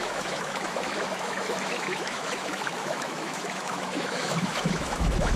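Shallow river water running steadily over stones, an even rushing hiss. About four and a half seconds in, a louder low rumble of handling noise joins it as the net holding the fish is moved in the water.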